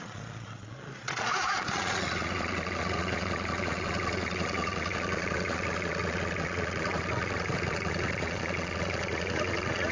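Turbocharged EFI diesel engine catches suddenly about a second in, then runs steadily at idle.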